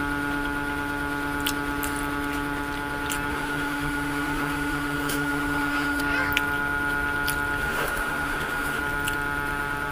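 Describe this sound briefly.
Steady electrical mains hum, with soft, scattered clicks of chewing as rice and tofu are eaten by hand.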